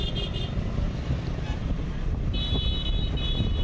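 Motorcycle riding through traffic: a steady low rumble of engine and road with wind on the microphone. A high steady tone sounds briefly at the start and again through the last second and a half.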